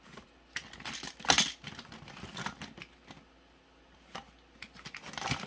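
Rummaging through a medicine cabinet: small containers and packets clattering and rattling in irregular bursts, loudest about a second in and again a second before the end.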